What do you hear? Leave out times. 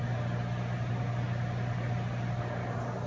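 Steady low hum of running aquarium equipment, even and unbroken throughout.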